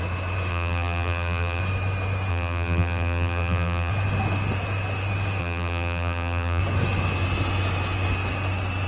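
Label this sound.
diesel engine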